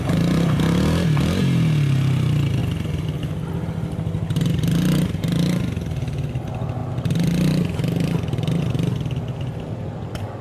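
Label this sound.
dirt bike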